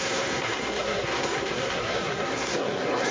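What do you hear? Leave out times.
Steam locomotive chime whistles blowing a series of long blasts, with the pitch bending as the whistle is feathered, against hissing steam and rolling train noise.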